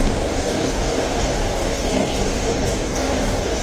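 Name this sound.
background noise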